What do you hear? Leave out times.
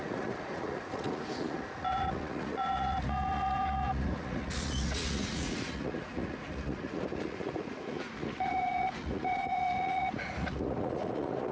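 A locomotive air horn sounds in two groups of blasts over a steady rumble.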